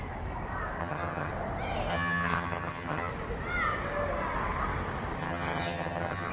Canada Nova de St.ª Luzia, Angra do Heroísmo, Portugal - Escola Alto das Covas
These recordings are part of the Linschoten Workshop, a work done with the students of the Francisco Drummond school of eighth year.
A sound landscape workshop with which a mapping has been made walking the city of Angra do Heroísmo, a world heritage site, through the Linschoten map, a map of the XVi century, which draws the Renaissance city. With the field recordings an experimental concert of sound landscapes was held for the commemorations of UNESCO. 2019. The tour visits the city center of Angra. Jardim Duque da Terceira, Praça Velha, Rua Direita, Rua São João, Alfandega, Prainha, Clube Náutico, Igreja da Sé, Igreja dos Sinos, Praça Alto das Covas, Mercado do Duque de Bragança-Peixeria.
Recorded with Zoom Hn4pro.
*This is the sound of kids playing arround at school.
8 November 2019, 09:30